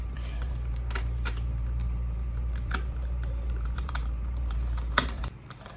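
Scattered plastic clicks and taps as the parts of a toy Poké Ball are handled and snapped together, over a steady low hum that cuts off suddenly about five seconds in.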